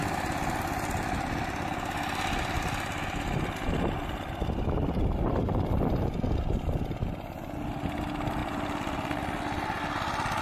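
Diesel engine of a walk-behind power tiller running steadily under load as its rotary blades churn a flooded paddy field, with a quick even engine beat. It swells a little louder for a few seconds mid-way.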